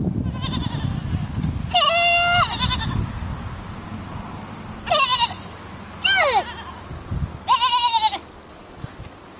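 Young goat bleating: five separate calls, a faint one first, then a loud steady bleat about one and a half seconds in, a short call and one that slides down in pitch around four and a half to six and a half seconds in, and a loud wavering bleat about seven and a half seconds in.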